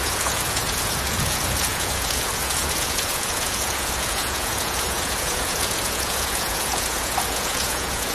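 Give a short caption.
Steady light rain falling, with low thunder rumbling underneath that comes and goes.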